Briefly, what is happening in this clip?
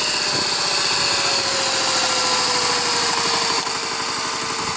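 VST Shakti 130 DI power tiller's single-cylinder diesel engine running steadily under load while its rotary tines churn the soil.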